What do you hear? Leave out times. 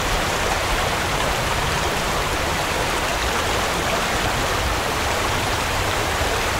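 A shallow river running over rocks and small rapids, a steady rushing of water.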